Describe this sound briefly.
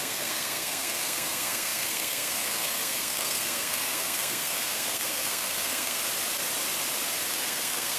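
A broad waterfall pouring over a rock ledge into its pool: a steady, loud rush of falling water with a strong hiss.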